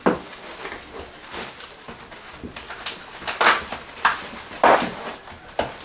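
Rummaging in a cardboard shipping box: light rustling with a handful of short, sharp knocks as the box and the small parts inside are handled, the loudest about four and a half seconds in.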